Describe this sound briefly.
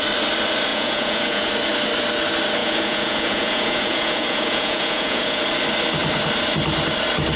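Brown and Sharpe No. 2 universal milling machine facing metal with a 5-inch carbide-tipped shell mill at about 95 rpm.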